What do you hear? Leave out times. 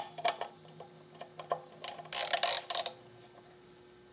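Hand ratchet turning a hex-bit socket on an extension to loosen the Allen bolts that hold a motorcycle's rear brake disc to the wheel hub. The pawl clicks in irregular short runs, with scattered clinks of metal tools.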